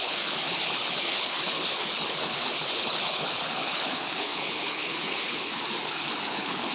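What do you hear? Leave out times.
Steady rush of a stream pouring through a narrow rocky crevice below a waterfall: an even, unbroken hiss of falling water.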